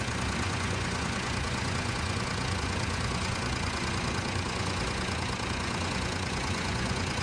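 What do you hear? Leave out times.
Fordson Dexta tractor's three-cylinder diesel engine running steadily as the tractor pulls a mounted plough through stubble, with a diesel knock.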